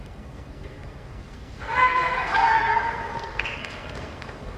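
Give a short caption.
Sumo referee (gyoji) calling out to two wrestlers locked in a belt grip, urging them on.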